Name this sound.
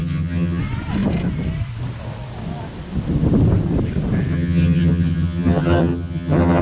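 wind noise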